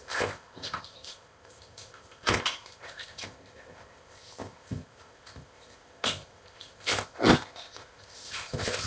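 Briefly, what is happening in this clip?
A cardboard shipping box being cut open with a snap-off utility knife: rasps of the blade slitting packing tape and of cardboard being pulled, mixed with scattered clicks and knocks as the box is handled and turned over, all in irregular bursts with pauses between them.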